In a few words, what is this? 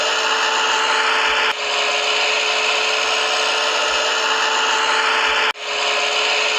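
toy motor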